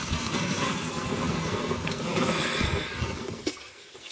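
Water poured from a plastic jerrycan into a knapsack sprayer's plastic tank, a steady splashing rush that dies away about three and a half seconds in as the pouring stops.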